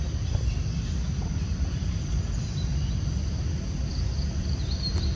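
Steady trilling of insects over a low rumble, with a short higher chirp near the end.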